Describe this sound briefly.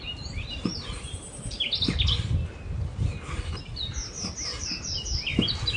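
Small birds chirping on and off throughout.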